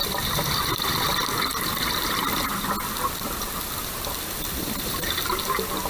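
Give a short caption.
Scuba diver breathing through a regulator underwater.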